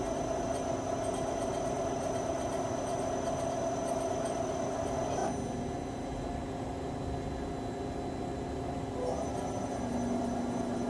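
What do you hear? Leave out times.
Star SR-20 Swiss-type CNC automatic lathe running, a steady mechanical hum with several steady tones.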